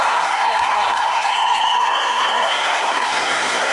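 School audience applauding and cheering steadily in a large hall, with a high, steady whistle lasting just over a second about halfway through.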